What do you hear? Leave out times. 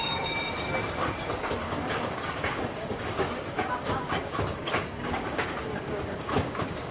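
Open-sided tourist road train rattling and clattering steadily as it rolls along.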